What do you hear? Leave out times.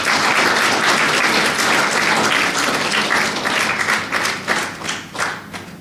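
Audience applauding.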